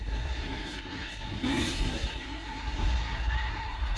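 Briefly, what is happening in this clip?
Four-stroke Kawasaki KX450 dirt bike running and being ridden at low speed, heard from the rider's helmet camera with a heavy low rumble on the microphone and a few knocks.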